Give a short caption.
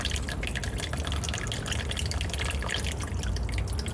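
Engine coolant dripping from the radiator drain and several other points into plastic drain pans, many quick irregular drops. The cooling system is being drained.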